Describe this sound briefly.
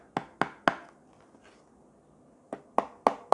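Hands handling a cardboard product box.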